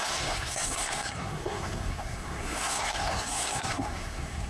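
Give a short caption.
Paddle strokes in water from a pontoon-boat paddle.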